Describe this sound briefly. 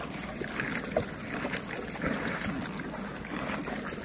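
Swamp buffalo tearing and chewing mouthfuls of kumpai batu grass while standing in water, with many short crunches and crackles of grass and water sloshing around their heads and bodies.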